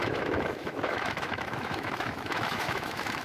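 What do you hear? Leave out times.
Intercity passenger train running at speed, heard from aboard a carriage: steady rumble with wheels clattering over the rail joints.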